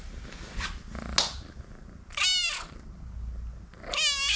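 A young domestic cat meows twice, two short high calls about two seconds apart, the second near the end, with a low purr running underneath.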